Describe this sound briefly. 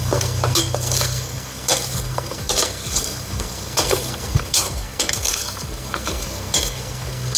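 Goat trotters and masala frying with a sizzle in a steel pressure cooker as they are stirred with a spoon.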